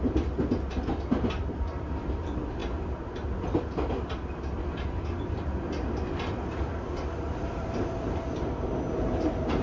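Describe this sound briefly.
Tokyo Metro 7000-series electric train running at speed, heard from inside the car.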